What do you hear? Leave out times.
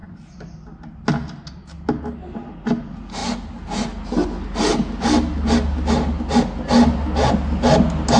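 A run of sharp clicks while boxes are screwed to a wooden stand.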